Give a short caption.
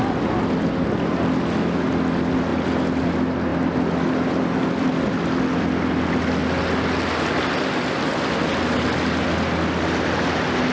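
Outboard engine of a rigid inflatable speedboat running steadily at speed as it passes, under a haze of wind and water noise.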